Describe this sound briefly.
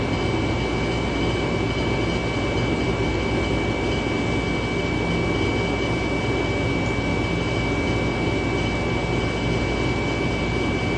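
Steady room noise with no breaks: a low rumble and a constant high-pitched whine.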